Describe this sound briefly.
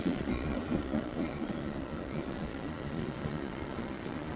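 Metra bi-level push-pull commuter train rolling into the station and braking to a stop.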